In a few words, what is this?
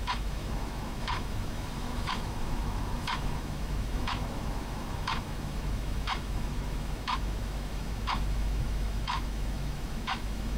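clock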